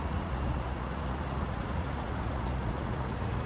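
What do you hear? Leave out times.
Outdoor ambience of a steady low rumble from distant road traffic and wind on the microphone, with a few faint scattered clicks.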